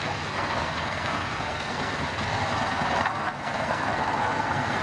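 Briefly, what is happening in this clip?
A miniature railway locomotive's engine running steadily at the platform.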